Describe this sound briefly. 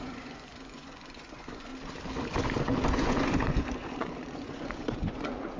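Electric mountain bike riding along a trail: steady rumble of tyres and wind with a constant hum.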